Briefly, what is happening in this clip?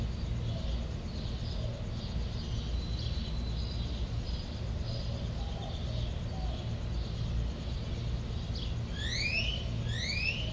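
Outdoor ambience laid under the footage: a steady low hum with many short high chirps throughout.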